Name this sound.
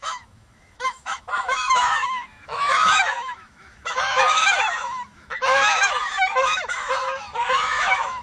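goose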